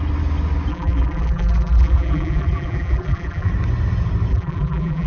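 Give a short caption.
Ford F-150 pickup's engine idling steadily.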